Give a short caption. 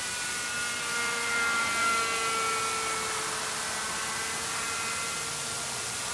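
GMP King Cobra radio-controlled helicopter in flight, its two-stroke glow engine and rotor running with a whine that rises and falls in pitch as it manoeuvres.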